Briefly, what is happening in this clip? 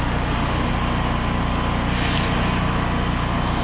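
High-pressure drain jetter's engine-driven pump running steadily with a low hum while the jetting hose is fed into a sewer pipe.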